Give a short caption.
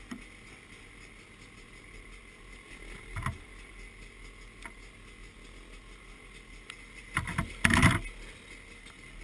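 Off-road motorcycles ridden slowly along a bumpy dirt track: a steady low engine hum.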